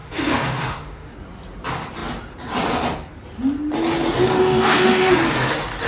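Long electrical cable being coiled by hand: a series of rubbing, swishing strokes as the wire is pulled through the hand and looped, the last one longer and joined by a short steady hum about halfway through.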